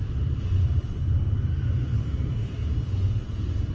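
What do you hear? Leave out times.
Low, uneven outdoor rumble, with no shot fired.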